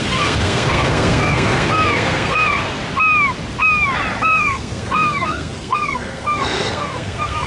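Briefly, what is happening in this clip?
Sea surf on a rocky shore, swelling and easing.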